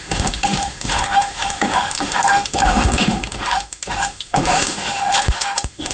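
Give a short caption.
Coarsely ground spices and sesame seeds sizzling in olive oil in a non-stick frying pan, stirred with a spatula that scrapes and taps against the pan in quick irregular strokes.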